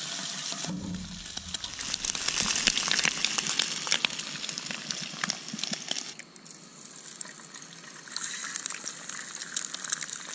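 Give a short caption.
Food frying in a pan.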